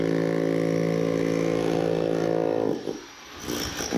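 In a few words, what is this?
rotary hammer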